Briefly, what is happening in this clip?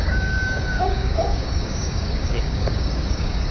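Outdoor ambience by a pond: steady low wind rumble on the microphone under a constant thin insect drone, with scattered short, faint bird calls.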